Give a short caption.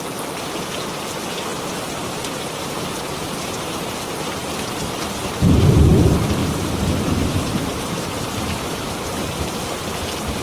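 Steady heavy rain falling.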